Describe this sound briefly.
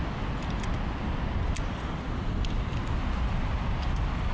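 Steady rumble of breaking ocean surf with wind buffeting the microphone. A few sharp clicks stand out.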